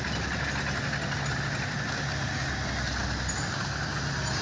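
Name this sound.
tank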